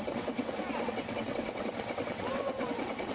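Busy street-market bustle: many voices talking at once over the running of small engines.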